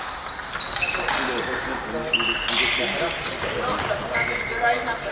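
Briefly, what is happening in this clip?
Table tennis balls clicking off bats and tables, irregular hits from several tables at once, with voices talking in the hall.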